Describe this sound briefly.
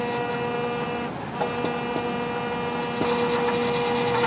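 Bead roller running in three short bursts of a steady, even-pitched whine as steel exhaust tubing is fed through its rolling dies.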